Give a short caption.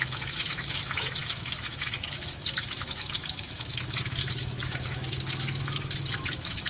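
Hot oil sizzling with many small crackles, from shrimp-and-batter fritters deep-frying, over a low steady hum.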